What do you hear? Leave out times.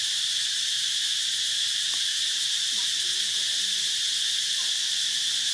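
Steady insect chorus: an even, high-pitched drone with faint scattered low sounds beneath it.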